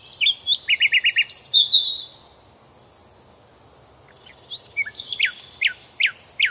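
Songbirds singing: varied high whistles with a quick trill of short notes in the first two seconds, then after a lull a string of repeated downward-slurred whistles.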